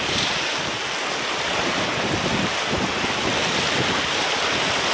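Steady, even rushing background noise with no distinct events in it.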